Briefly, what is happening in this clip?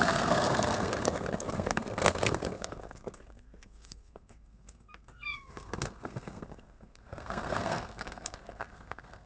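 Plastic pet-food bag crinkling as it is handled.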